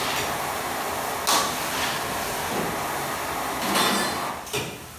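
Restaurant kitchen prep: a steady background of running fans and kitchen noise, broken by a few sharp knocks and clatters of containers and utensils. The loudest knock comes about one and a half seconds in, with a longer clatter around four seconds.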